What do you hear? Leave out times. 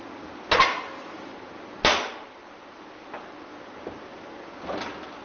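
A screwdriver levering in the seam of a 1995 Yamaha Big Bear 350 engine's crankcase to split the case halves.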